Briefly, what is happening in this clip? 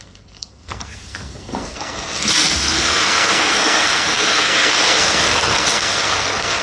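Plastic grocery packaging crinkling and a shopping bag rustling as items are lifted out and set down, in short separate bursts.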